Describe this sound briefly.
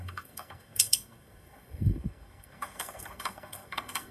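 Irregular light metallic clicks and ticks from a Honda C70's freshly oiled drive chain and rear sprocket being handled.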